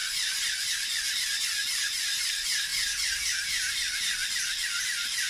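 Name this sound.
air pump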